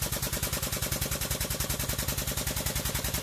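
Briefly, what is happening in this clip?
Air-over-hydraulic bottle jack on a shop press pumping with a loud, rapid, even rattle as it presses a bearing onto a rear axle shaft.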